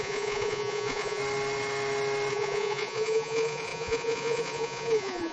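DeWalt benchtop thickness planer running with a steady high motor whine, its knives just flipped to a fresh cutting edge. The pitch rises slightly about three seconds in, then the motor is switched off and winds down near the end.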